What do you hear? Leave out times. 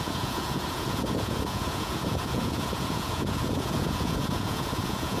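New Holland TC56 combine harvester running steadily while its unloading auger pours grain into a trailer: an even machine drone with a thin high whine.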